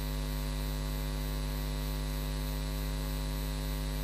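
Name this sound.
mains hum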